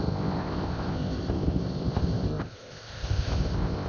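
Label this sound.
drone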